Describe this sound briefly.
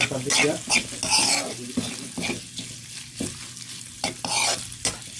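A metal spoon repeatedly scrapes and clinks against a metal wok while stirring chopped meat frying in it, in irregular strokes.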